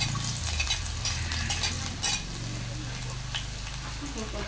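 Minced garlic sizzling in hot cooking oil in a frying pan, with sharp clicks and scrapes of a spatula against the plate and pan over the first two seconds or so, then a steadier sizzle.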